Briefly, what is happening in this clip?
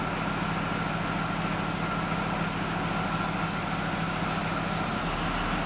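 Leopard 2A4 tank's V12 twin-turbo diesel engine running loud and steady, with a constant high whine over the engine note.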